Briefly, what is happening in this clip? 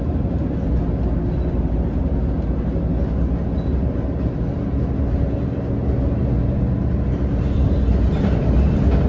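Inside a moving city bus.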